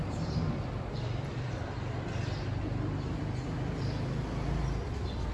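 Airport terminal background: a steady low hum under an even wash of room noise, with faint short high chirps here and there.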